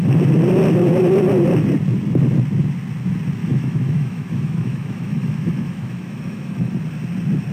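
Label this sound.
wind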